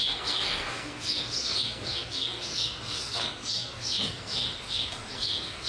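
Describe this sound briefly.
Small birds chirping continuously.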